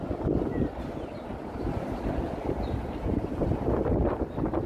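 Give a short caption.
Wind rumbling on a phone's microphone over general city street noise, uneven and gusty.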